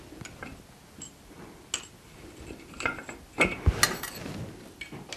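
Scattered light metallic clinks and ticks as a hot steel bar is seated in a small drill-press vise on the anvil and the vise is screwed tight by its handle. The loudest two clinks come about two-thirds of the way in.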